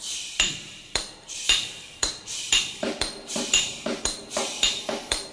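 A steel-driving hammer striking steel: sharp metallic clangs that ring, about two a second, coming faster toward the end.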